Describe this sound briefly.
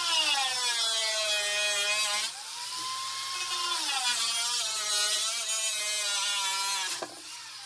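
Angle grinder cutting through a chrome-plated plastic truck grille, its whine dipping and recovering in pitch again and again as it loads in the cut.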